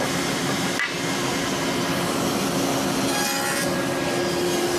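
Hardwood board handled on a table saw: a single sharp knock of wood on the saw table about a second in, then a brief rubbing hiss as the board slides across the table and sled, over a steady low hum.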